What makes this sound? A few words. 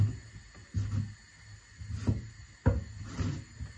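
food preparation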